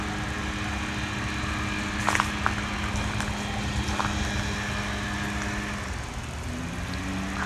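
A steady, low motor or engine hum with a low rumble under it. Its pitch drops slightly about five and a half seconds in, and a few faint clicks come through around two seconds in.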